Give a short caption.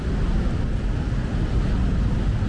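Steady low rumble of road traffic on a wet city street, with a fainter hiss above it.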